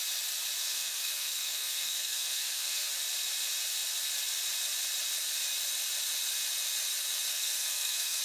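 LEGO Power Functions M motor driving the Unimog's winch through its gearing: a steady high whir as the winch reels in its string under load.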